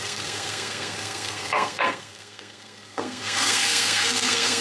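Aluminium pot of onion-tomato masala cooking on the flame. About two seconds in, a spoon taps sharply twice as paste is scraped in. After a brief lull, a loud, steady sizzling hiss follows as a ladle stirs the pot.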